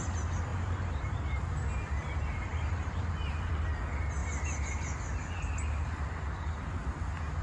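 Steady low rumble and hiss of open-air background, with small birds chirping and giving short, quick high trills now and then.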